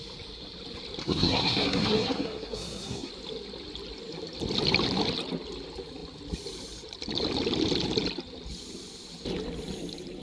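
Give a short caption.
Scuba regulator breathing heard underwater.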